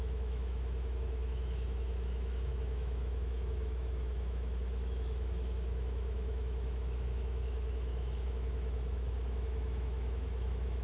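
Steady high-pitched chorus of insects, with a fast pulsing trill joining in about four and a half seconds in, over a low steady rumble.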